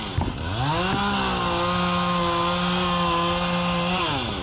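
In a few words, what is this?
chainsaw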